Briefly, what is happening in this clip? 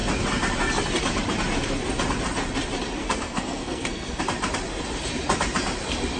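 Freight train passing close by.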